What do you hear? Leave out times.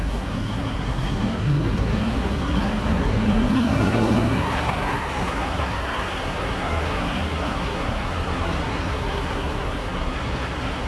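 Steady city road traffic: continuous tyre and engine noise.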